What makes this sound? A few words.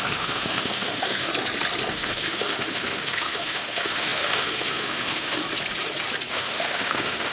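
spring water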